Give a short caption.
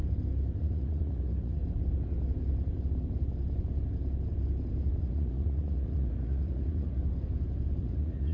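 Steady low rumble of a car driving along: engine and road noise.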